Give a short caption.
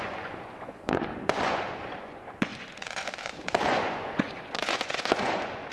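Aerial fireworks going off.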